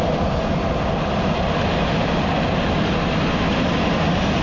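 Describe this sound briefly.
Wind rushing over a helmet-mounted camera's microphone while cycling along an asphalt road.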